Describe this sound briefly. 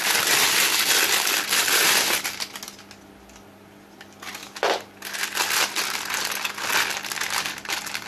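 Cardboard packaging handled: scattered taps and scrapes of card as the box is opened and the inner box slid out.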